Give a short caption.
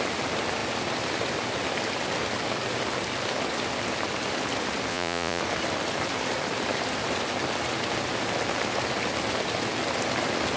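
Heavy rain falling in a steady downpour on tree leaves and roofs, an even, unbroken hiss of water.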